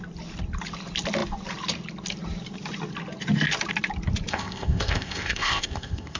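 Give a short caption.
Sea water sloshing and lapping against a small boat's hull, with scattered knocks from the boat and fishing gear.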